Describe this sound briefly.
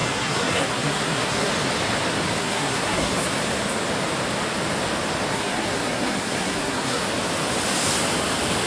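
Ocean surf, a steady rush of breaking waves, with wind noise on the microphone.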